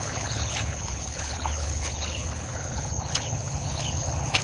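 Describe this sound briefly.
Footsteps pushing through dense ferns and tall grass: rustling of leaves and stems, with irregular sharp snaps and clicks of twigs underfoot.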